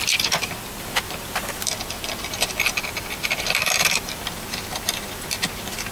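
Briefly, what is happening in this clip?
Intermittent clinks, taps and scrapes of small metal parts and hand tools being handled on a wooden tabletop while a spindle motor and its collet chuck are assembled and fitted to a small CNC router.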